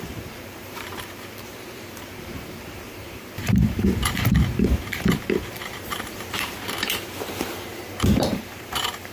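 Handheld hydraulic cable crimper being set on a copper butt splice and worked to crimp it onto heavy 4 AWG cable. About three and a half seconds in, an irregular run of sharp clicks and knocks begins and lasts about five seconds.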